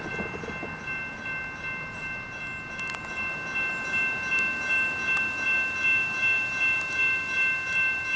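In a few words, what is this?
crossing bell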